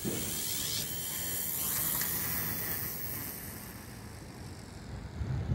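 OMP Hobby M1 micro RC helicopter's electric motors and rotor blades whining with a hiss, the pitch sliding up and down. The sound fades over the second half as the helicopter sets down on the pavement, and a couple of low thumps come near the end.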